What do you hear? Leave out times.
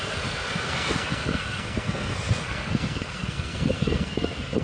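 Street traffic heard from a moving bicycle, with wind rumbling on the microphone.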